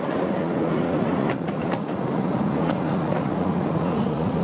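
7¼ in gauge miniature railway passenger cars rolling along the track: a steady rumble of wheels on rail with a few irregular sharp clicks from the rail joints.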